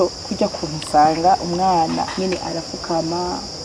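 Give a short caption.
Crickets chirring in a steady, unbroken high-pitched band behind a woman talking, her voice the louder sound.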